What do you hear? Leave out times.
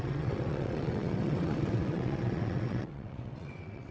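Loud roadside traffic noise: a steady rumble of passing vehicles.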